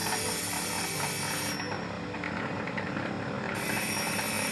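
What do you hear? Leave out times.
Motor-driven gemstone grinding wheels running while a small batu akik stone is held against them, giving a continuous grinding hiss.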